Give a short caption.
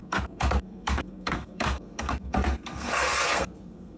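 Clear plastic storage bins handled on a wooden counter, and eggs set one by one into plastic egg trays, each landing with a light click of shell on plastic.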